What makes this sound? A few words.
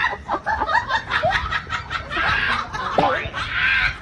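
laughter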